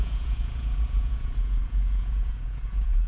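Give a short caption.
Dirt bike engine running under changing throttle, easing off and picking up again several times, with heavy wind rumble on the bike-mounted microphone.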